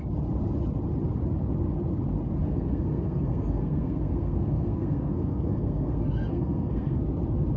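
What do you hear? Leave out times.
Steady low rumble of engine and airflow noise inside the cabin of a Ryanair Boeing 737-800 in flight, from its CFM56-7B turbofans.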